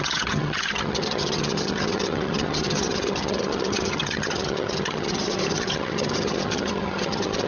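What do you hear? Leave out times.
Aerosol spray-paint can spraying metal pedal-cluster parts in many short hissing bursts.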